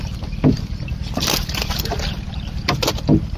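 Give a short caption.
Fishing net being hauled by hand over the side of a small boat and worked through with the fish in it. It gives scattered clicks, light knocks and rustles at irregular moments, over a faint steady low hum.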